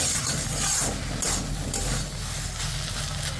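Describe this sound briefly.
Chopped water lily stems frying in masala in a metal kadai on full flame, sizzling steadily as a spatula stirs them. A few sharp clicks and scrapes of the spatula against the pan.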